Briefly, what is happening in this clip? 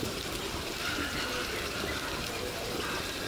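Chicken cooking in oil and spice paste in an aluminium karahi over a fire: a steady, quiet sizzling hiss.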